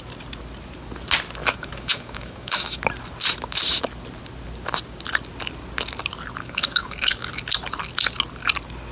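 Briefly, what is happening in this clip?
Close-miked chewing of popping gum: wet mouth sounds with sharp, irregular pops and clicks, some much louder than others.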